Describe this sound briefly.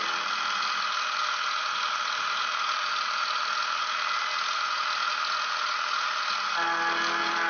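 Milling machine spindle running with an end mill cutting flats on a drill-rod blank held in a collet block.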